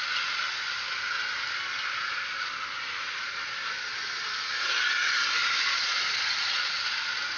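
Model train running on its track: a steady whirring hiss of the motor and wheels, swelling briefly about four and a half seconds in.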